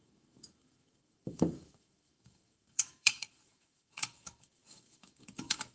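Screwdriver prying and tapping among the metal parts of an opened hard drive, around the head actuator arm and its magnet: scattered sharp metallic clicks with quiet gaps, and a duller knock about one and a half seconds in.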